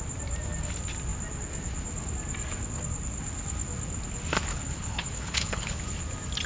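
Crickets trilling steadily at night over a low rumble, with a few scattered sharp clicks.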